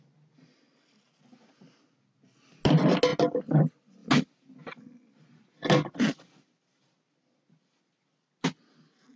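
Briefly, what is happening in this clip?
A dog barking in short bursts.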